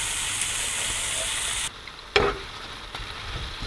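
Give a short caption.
Vegetable stuffing of grated carrot, peppers, onion and chopped mushrooms sizzling steadily in a non-stick frying pan.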